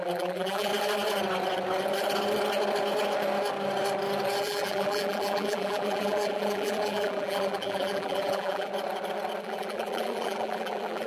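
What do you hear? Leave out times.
Armattan CNC 355 quadcopter's electric motors and propellers whining, recorded from the camera on the quad, the pitch wavering as the throttle changes.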